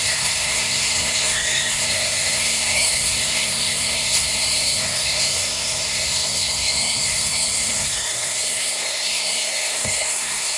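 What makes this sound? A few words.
angle grinder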